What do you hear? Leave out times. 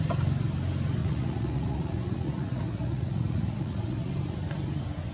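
Steady low rumble under a constant thin high-pitched tone, with a few faint clicks.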